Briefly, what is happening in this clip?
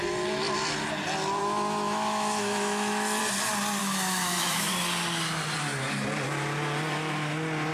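Rally car engines at full throttle, first a Mitsubishi Lancer Evolution, the pitch climbing and dropping with throttle and gear changes.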